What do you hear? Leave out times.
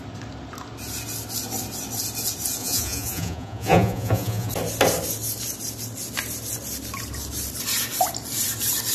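A stiff-bristled brush scrubbing rust off the steel receiver and barrel of an AK-47, in spells of rapid strokes broken by short pauses.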